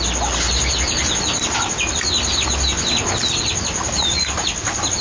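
Birds chirping busily: many quick, short, falling peeps overlapping, with a few light clicks among them.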